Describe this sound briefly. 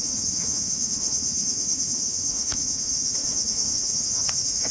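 Chorus of insects in the mangrove trees, a steady high-pitched drone that does not let up.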